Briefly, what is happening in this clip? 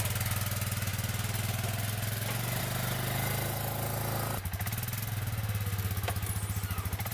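Suzuki Eiger 400 4x4 ATV's single-cylinder four-stroke engine running as the quad is ridden off: it revs up in repeated rising pulls through the gears.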